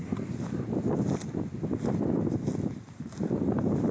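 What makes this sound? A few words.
sheep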